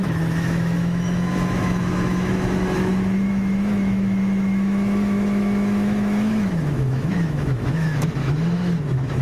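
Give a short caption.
Škoda Fabia R5 Evo rally car's turbocharged 1.6-litre four-cylinder engine at speed, heard from inside the cabin.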